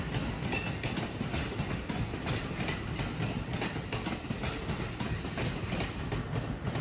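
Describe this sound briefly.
New Jersey Transit MultiLevel bilevel commuter coaches passing close by: a steady rumble with wheels clicking over rail joints and a few short wheel squeals.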